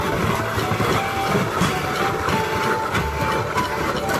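Hand-cranked metal meat grinder crunching foil-wrapped chocolate coins, a dense run of clicks and cracks as the crank turns.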